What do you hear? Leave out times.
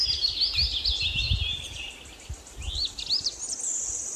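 Wild birds chirping and trilling in quick, varied phrases, over a high insect buzz that comes and goes, with a low rumble beneath.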